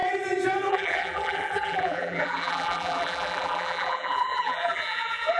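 Wrestling crowd chanting and yelling in long drawn-out calls.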